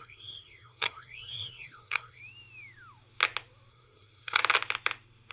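Whistle from a handheld radio receiver's speaker as it picks up the Marconi TF995A/5 signal generator while the generator's frequency dials are turned. Tones glide up and back down about once a second, each broken by a click, with a burst of crackling about two-thirds of the way through.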